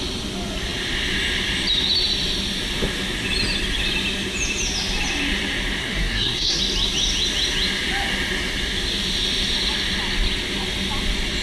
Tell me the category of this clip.
Soundscapes > Nature